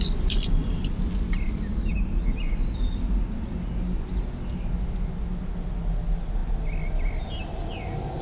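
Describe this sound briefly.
Steady insect drone with short bird chirps scattered through it, over a loud low rumble.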